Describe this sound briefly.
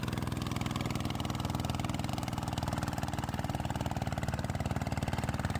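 Vikyno RV125-2 single-cylinder diesel engine on a two-wheel hand tractor, running steadily under load as its cage wheels puddle a flooded paddy field.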